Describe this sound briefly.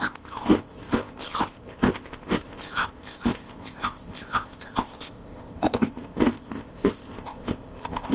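Teeth crunching and chewing frozen green-tea (matcha) ice pieces, bite after bite.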